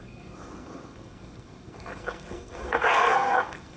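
Carving knife cutting through a smoked brisket's crust and meat and meeting the plastic cutting board. It is near silent at first, and the cutting sounds come in about two seconds in and are loudest near the end.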